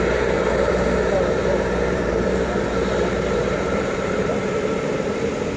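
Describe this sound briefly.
A minibus engine pulls steadily up a steep climb, its drone slowly fading as it moves away, with bystanders' voices faintly in the background.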